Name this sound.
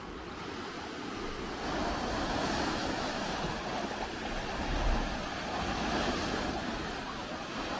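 surf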